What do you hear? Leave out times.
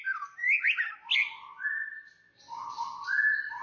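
White-rumped shama (murai batu) singing: varied phrases of quick gliding notes broken by short pauses, with a few sharp clicks.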